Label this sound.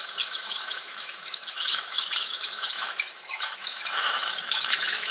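liquid pouring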